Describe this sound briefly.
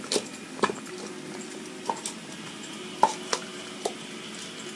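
A Carolina Dog gnawing a bone held between its front paws: irregular sharp cracks and crunches of teeth on bone, about six of them, over a low steady hum.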